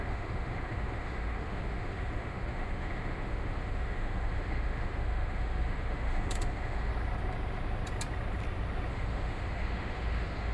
Power Station of Art, Shanghai - The top floor of the museum
Standing on the top floor of the museum platform, Construction site sounds, There are many boats traveling the river by, Binaural recording, Zoom H6+ Soundman OKM II